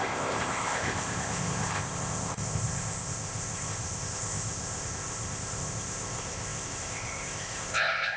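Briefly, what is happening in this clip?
Miniature passenger train rolling along its track, the carriages' wheels and the small locomotive's engine running with a steady low hum.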